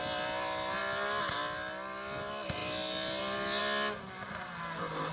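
White BMW race car's engine at full throttle, accelerating hard with two quick upshifts where the pitch drops back. It lifts off sharply about four seconds in, then builds again as it comes closer.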